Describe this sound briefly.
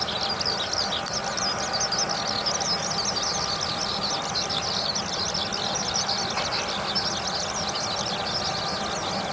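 Outdoor airport ambience: a steady low rumble under dense, high, rapid chirping.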